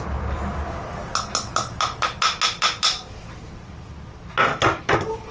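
Fine metal mesh sieve being tapped to sift powder into a glass bowl of batter: a quick run of about nine sharp taps, then three more a second and a half later.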